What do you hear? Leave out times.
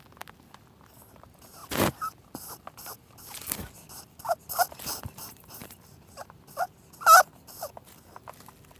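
Rabbit noises.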